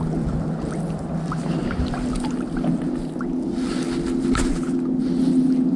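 Steady low hum of a boat motor running on the lake, with one sharp click about four and a half seconds in.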